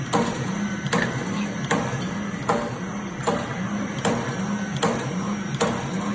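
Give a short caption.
Wire straightening and cutting machine running.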